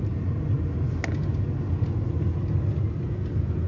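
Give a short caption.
Car interior noise while driving on a rough dirt road: a steady low rumble of engine and tyres.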